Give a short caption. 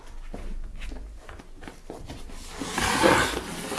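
Cardboard shipping case being opened and handled: flaps folded back and the case slid and lifted, with rustling and scraping of cardboard and a few knocks.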